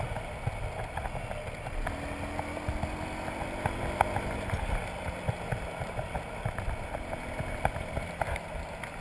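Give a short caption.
Motorcycle engine running under way, its note climbing a couple of times as the rider opens the throttle. Tyres crunch over loose gravel, with scattered stone clicks.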